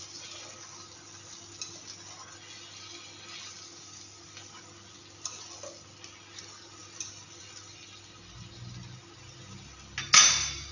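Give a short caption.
Chicken breast frying in a pan, sizzling loudly as cream is poured over it, the sizzle fading gradually as the cream settles.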